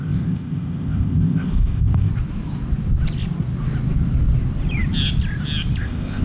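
Birds calling with short, high chirps scattered throughout, and a brief burst of louder calls about five seconds in, over a low uneven rumble of wind on the microphone.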